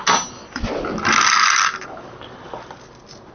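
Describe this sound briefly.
Semi-sweet chocolate chips shaken out of a glass mason jar, rattling and clinking against the glass and into a stainless steel mixing bowl in three short bursts.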